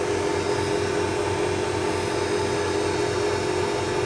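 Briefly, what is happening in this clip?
Belt-driven spindle and drive motor of a CNC-converted Grizzly G0704 benchtop mill, run from a VFD at about 110 Hz. It spins at high speed, around 4,500 rpm, as a steady whine with a couple of steady tones over a hiss.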